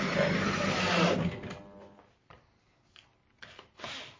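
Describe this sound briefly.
Benchtop drill press running at a steady pitch.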